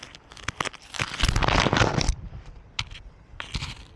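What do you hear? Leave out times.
Handling noise from a cat-worn Insta360 action camera: bursts of scraping and crackling as the camera rubs against the cat's fur and the gravel while the cat moves.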